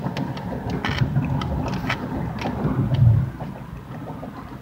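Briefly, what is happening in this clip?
Close-up wet chewing and mouth smacking of a mouthful of soft pineapple pie with whipped cream, with many small squishy clicks.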